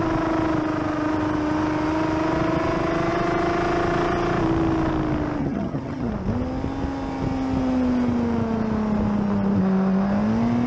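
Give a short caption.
Suzuki sport bike engine at racing speed, recorded on board.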